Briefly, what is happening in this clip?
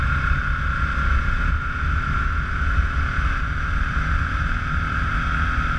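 Motorcycle riding at road speed: the engine runs under steady wind rumble on the camera's microphone.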